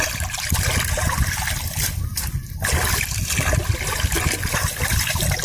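Shallow muddy water sloshing and trickling as a person's hands and legs move through it, groping along the bottom, with a couple of sharper splashes.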